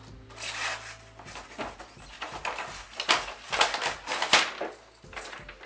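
Hands rubbing, scraping and knocking against a polystyrene foam packing insert, a quick run of noisy scrapes and bumps that is loudest around the middle.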